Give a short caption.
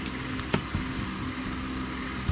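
Handling of a PAT tester's plastic case and circuit board as it is opened up: a few sharp clicks and knocks.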